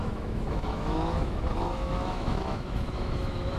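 2018 Yamaha MT-09's inline three-cylinder engine at speed, its pitch falling in a few sweeps as the throttle is closed and the bike slows on engine braking, over heavy wind rush on the microphone.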